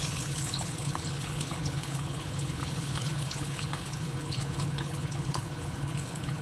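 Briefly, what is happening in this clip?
Marinated, cornflour-coated chicken pieces deep-frying in hot oil in a kadai: a steady sizzle with scattered small pops and crackles, over a steady low hum.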